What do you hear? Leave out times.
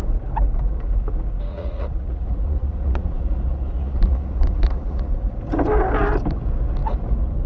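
Inside a car on a wet road: steady low engine and tyre rumble.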